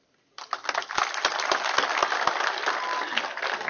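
Audience applauding, the clapping starting about half a second in and continuing steadily.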